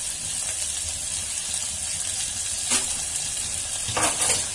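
Chopped onions and green chillies sizzling in hot oil in an aluminium pressure cooker, a steady high hiss. A sharp click comes about two and a half seconds in, and a brief clatter comes near the end as another chilli is dropped into the pan.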